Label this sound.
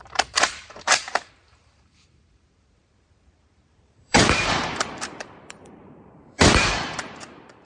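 rifle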